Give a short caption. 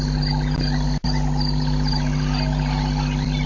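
Bush ambience of calling frogs, insects and birds.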